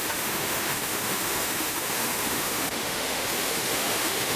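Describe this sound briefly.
Stream water rushing over rocks.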